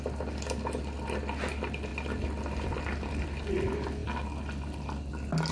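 Thick blended guava, pineapple and mango juice pouring in a steady stream into a stainless steel pot, with a short knock near the end as the pour stops.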